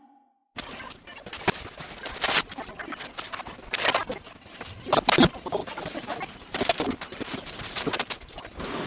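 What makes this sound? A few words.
knocking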